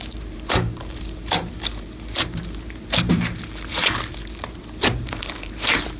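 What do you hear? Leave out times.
Glossy slime being kneaded, pressed and stretched by hand, giving irregular sharp sticky clicks and pops.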